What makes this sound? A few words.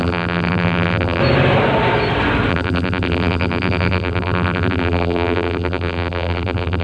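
background noise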